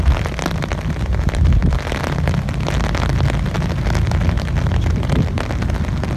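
Steady rain falling, with many close drops ticking sharply and a low rumble underneath.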